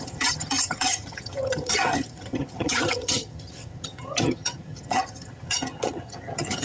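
Metal ladle and spatula clinking and scraping against a metal wok as fish is slid into curry gravy and stirred: a string of sharp, separate knocks and scrapes.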